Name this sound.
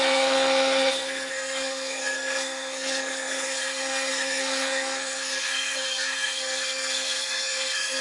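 woodworking machine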